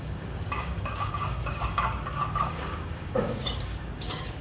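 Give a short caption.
Knives and tomato pieces clinking against a stainless steel bowl while tomatoes are sliced over it: scattered sharp clicks with some brief metallic ringing, over a steady low hum.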